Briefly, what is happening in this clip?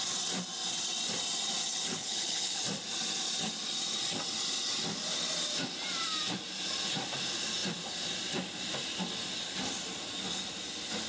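BR Standard Class 7 'Britannia' steam locomotive starting away with its train: a steady loud hiss of steam under the chuff of its exhaust. The beats come closer together as the engine gathers speed.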